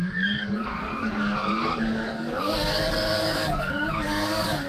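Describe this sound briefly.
Drift car's engine heard from inside the cabin, revving hard.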